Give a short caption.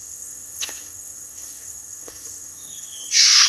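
Oriental magpie-robin (kacer) calls.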